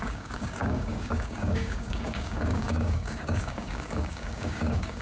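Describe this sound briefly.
Thick curry sauce simmering in a stainless steel pot while a spatula stirs through it.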